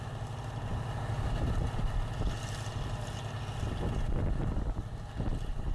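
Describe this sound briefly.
Farm tractor engine running steadily as it pulls a wagon along the road, with wind buffeting the microphone in gusts.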